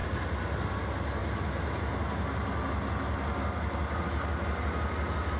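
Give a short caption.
Three GE AC4400CW diesel-electric locomotives hauling a long intermodal freight train pass close by, their 16-cylinder diesel engines giving a loud, steady low rumble over the noise of the wheels on the rails.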